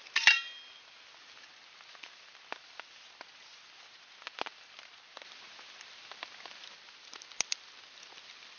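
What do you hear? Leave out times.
Steady rain, with about a dozen sharp cracks of dead sticks being snapped for firewood.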